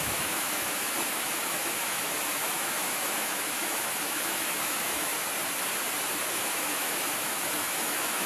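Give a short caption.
Waterfall pouring down onto rocks: a steady, dense rush of falling water.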